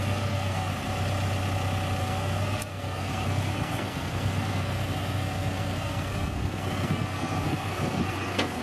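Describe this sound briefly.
Caterpillar 420F backhoe loader's four-cylinder diesel engine running at a steady low idle.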